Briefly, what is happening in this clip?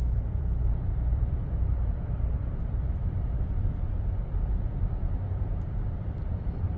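Steady low road and engine rumble of a car driving along, heard from inside the cabin.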